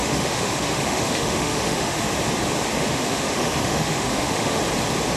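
Steady, even rushing noise of open water and wind, with a faint steady high tone underneath.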